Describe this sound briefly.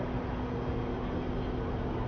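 A city bus running close by: a steady low hum over continuous street traffic noise.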